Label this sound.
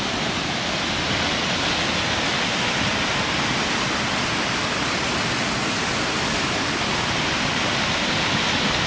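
stream rapids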